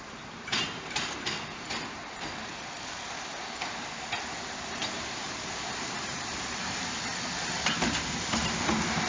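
Ol49 steam locomotive rolling slowly past, tender first: its wheels click sharply several times over rail joints about a second in, over a steady rumble that grows louder near the end as the engine draws level.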